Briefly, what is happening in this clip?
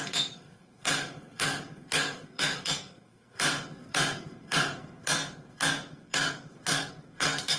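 Blacksmith's hand hammer striking a red-hot bar on the horn of an anvil to draw the stock out.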